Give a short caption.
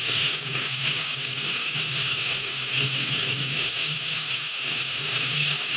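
Sliced pork belly frying on a thick iron griddle plate (Yokozawa Teppan): a steady sizzle with fine crackling of the rendering fat.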